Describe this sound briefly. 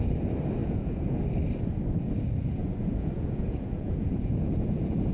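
Airflow rushing over a GoPro's microphone in paraglider flight: steady, loud wind noise.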